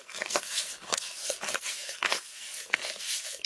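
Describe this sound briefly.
A cat licking a man's hair.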